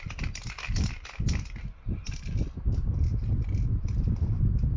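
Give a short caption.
A sheet of paper being pressed, rubbed and lifted over wet spray paint, making rapid crackling rustles, along with handling of an aerosol spray can. A steady low rumble runs underneath.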